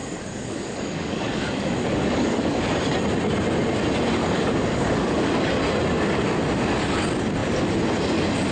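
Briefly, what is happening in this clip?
Double-stack intermodal freight train rolling past close by: a steady rumble and clatter of steel wheels on rail.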